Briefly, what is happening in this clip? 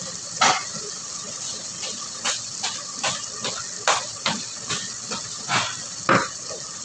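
Irregular metal clinks and taps against a stainless steel pot, about a dozen.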